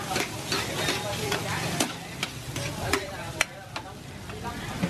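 Metal ladle scraping and clinking against a large wok as shrimp fried rice is stirred and tossed, over the steady sizzle of frying. The clinks come irregularly, with one sharper knock a little past halfway.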